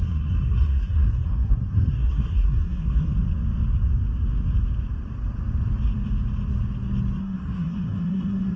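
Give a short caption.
Snowmobile engine running at a steady trail-riding speed, with track and wind rush.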